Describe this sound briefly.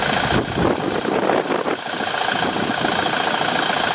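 Airbus A319-111's CFM56 jet engines at takeoff thrust, a steady heavy engine noise with a constant whine, as the airliner lifts off and climbs away.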